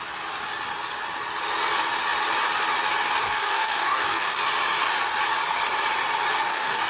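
Diesel tractor engine running hard at full throttle, picked up by a phone recording on the moving tractor. It builds over the first two seconds, then holds a steady, loud, rattly drone.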